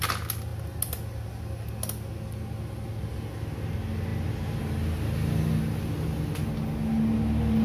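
A steady low mechanical hum with a few sharp clicks in the first two seconds and one more about six and a half seconds in. A second low hum sets in and grows louder near the end.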